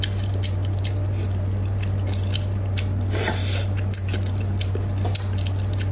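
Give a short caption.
Close-miked eating of braised fish: wet squishing and chewing mouth sounds as flesh is worked off the bones, with many small clicks of chopsticks against the dish and plastic cup, over a steady low hum.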